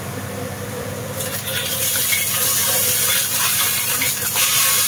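Diced carrots sizzling in oil in a hot wok while a metal ladle stirs and scrapes them, over a steady low hum. The sizzle gets louder about one and a half seconds in as the ladle works the pan.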